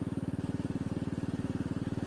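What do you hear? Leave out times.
Motorcycle engine running steadily while riding along a dirt track.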